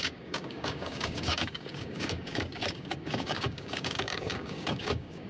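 Irregular clicks, knocks and scraping from a hand working the dashboard knobs and door-panel switches inside a pickup truck's cab.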